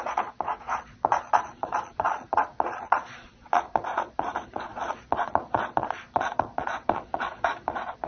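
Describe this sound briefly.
Felt-tip pen writing on a sheet of paper: a run of quick, short scratchy strokes, with brief pauses between words.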